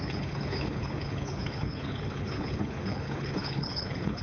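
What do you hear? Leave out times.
Military vehicles driving past in a parade column: engines running and a light tank's steel tracks clattering on the pavement, with a continuous high wavering squeal over the din.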